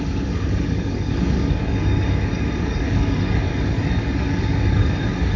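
Steady low rumble of distant traffic, with a faint hum over it.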